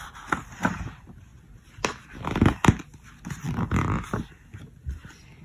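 Pages of a children's picture book being handled and turned: scattered paper rustles with a few sharp, crisp clicks.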